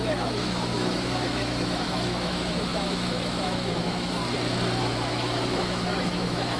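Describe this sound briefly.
A steady low hum made of several held pitches, with indistinct voices over it.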